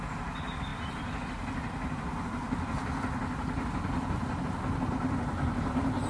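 A 15-inch gauge 0-4-2T steam tank locomotive approaching with its train: a steady low rumble of the engine working and its wheels on the rails, growing gradually louder.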